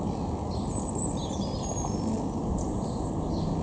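Steady low outdoor background noise, with a few faint, high, thin bird chirps about a second in and again around two seconds.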